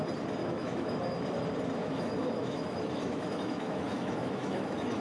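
Old belt-driven flour mill machinery running with a loud, steady mechanical clatter and a faint steady high whine.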